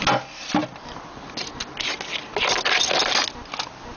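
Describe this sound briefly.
A small wooden drawer and loose metal sewing-machine attachments being handled.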